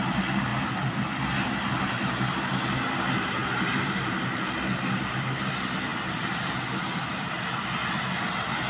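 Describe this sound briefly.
Twin Pratt & Whitney PW150A turboprops of a Bombardier Dash 8 Q400 airliner running at taxi power as it turns on the runway: a steady propeller drone with a turbine whine.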